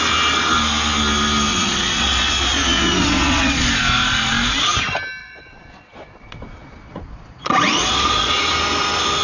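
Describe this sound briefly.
DeWalt cordless circular saw cutting through rough-sawn lumber.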